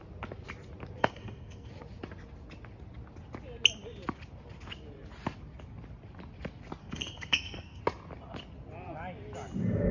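Tennis rally: sharp racket strikes on a tennis ball and ball bounces on a hard court at irregular intervals, the loudest about three and a half seconds in, with players' footsteps between.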